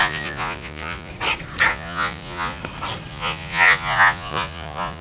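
Pit bull–type dog panting hard through its open mouth, quick uneven breaths.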